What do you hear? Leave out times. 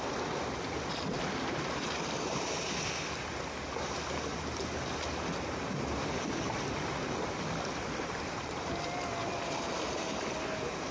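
Small sea waves washing in and out over a pebble beach, a steady hiss that swells a few times as larger waves come in.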